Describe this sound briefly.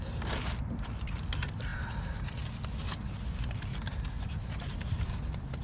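Foil butter wrapper crinkling and rustling as it is peeled open by hand, with scattered clicks and scrapes of gear being handled, over a steady low rumble.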